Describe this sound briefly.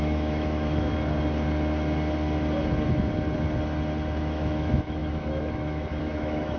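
Fishing boat's engine running steadily while the boat is under way, an even multi-toned hum.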